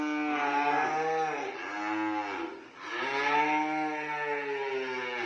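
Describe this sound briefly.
Young cattle mooing: three long moos, the last one shorter and quieter.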